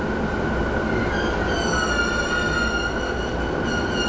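Interior sound of a JR E233 series electric train braking into a subway station: steady running rumble and a thin steady whine. A high squeal of several tones joins from about a second in, fades out, and returns briefly near the end.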